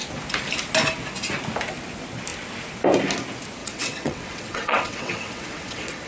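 Crockery and a tin cup being handled on a wooden kitchen table: several knocks and clinks, the loudest about two and a half seconds in and a ringing clink about four and a half seconds in.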